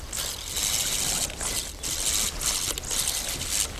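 Fishing line hissing steadily with short breaks as it is wound back from the distance-marker sticks onto the carp rod's reel.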